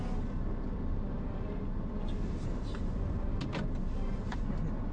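Steady low rumble of a car heard from inside the cabin, with a few sharp clicks about three and four seconds in.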